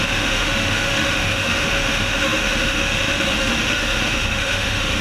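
Steady, even drone of a Cessna 172's engine and airflow in flight, with a thin steady tone running through it.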